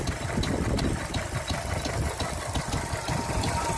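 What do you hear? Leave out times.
Lister D single-cylinder, hopper-cooled stationary engine of a sheep shearing set running steadily at idle with an even, rapid firing beat.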